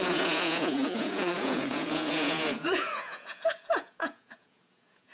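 A long fart lasting about three seconds, wavering in pitch, followed by a few short vocal sounds.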